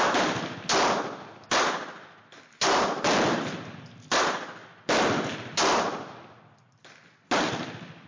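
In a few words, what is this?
pistol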